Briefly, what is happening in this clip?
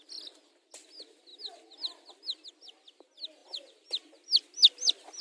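A brood of chicks peeping in rapid short high notes while the mother hen gives short, low, evenly spaced clucks.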